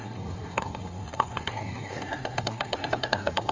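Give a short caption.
Absima CR-18 Pro Hunter 1/18-scale RC rock crawler clicking as it works over rock. Scattered clicks come first.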